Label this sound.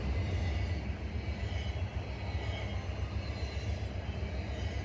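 freight train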